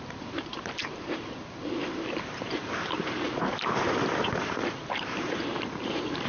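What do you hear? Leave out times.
Close-up bites and chewing on an ear of husk-roasted corn on the cob, with scattered crunchy clicks.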